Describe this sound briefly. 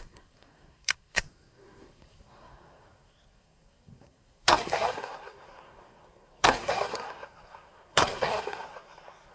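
A few sharp clicks.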